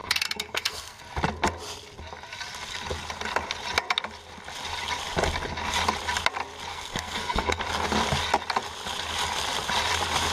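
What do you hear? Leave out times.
Mountain bike ridden through dry fallen leaves on a dirt trail: a steady rush of tyres in the leaves and wind.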